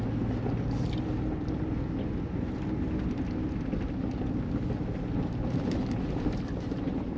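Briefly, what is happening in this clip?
Ford Bronco First Edition's 2.7-litre twin-turbo V6 running low and steady as the truck crawls over a rocky trail, with tyre and body noise and a few light ticks.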